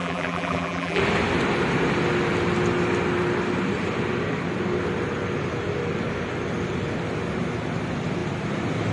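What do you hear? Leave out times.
Road traffic on a multi-lane street: a steady rush of tyres and engines.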